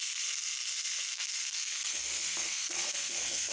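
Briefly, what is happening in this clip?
Chopped onions sizzling in hot oil in an aluminium kadai. A metal spatula scrapes and clicks against the pan as they are stirred.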